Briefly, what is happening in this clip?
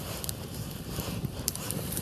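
Wood campfire crackling, with scattered sharp pops.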